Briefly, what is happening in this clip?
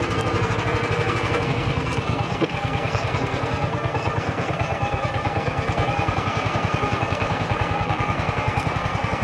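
Boat engine running steadily under way, with a fast, even firing pulse, heard from on board.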